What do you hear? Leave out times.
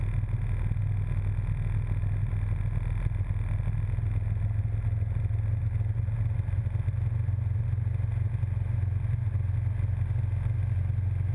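Motorcycle cruising at a steady speed on the open road: a constant low rumble of engine, tyres and wind buffeting the microphone, with no change in revs.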